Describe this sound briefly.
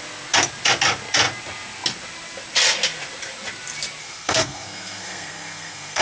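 Ace Silver Machine fruit machine's reel mechanism clicking as it plays.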